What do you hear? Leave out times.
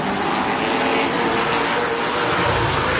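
Several stock car engines running at racing speed around a short oval, their pitch rising and falling as the cars go through the turns and down the straights.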